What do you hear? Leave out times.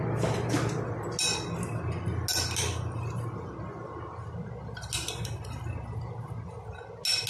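A metal spoon clinking against a glass bowl as chopped boiled potato, tomato and black chickpeas are stirred together. There are about half a dozen sharp clinks, some in quick pairs, over a low steady hum.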